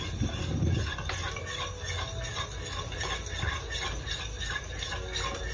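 Metal spoon stirring cold milk in a stainless steel saucepan, with a steady run of light scrapes and clinks against the pot, as cornstarch is dissolved into the milk for a béchamel.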